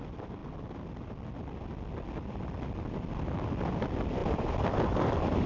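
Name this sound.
wind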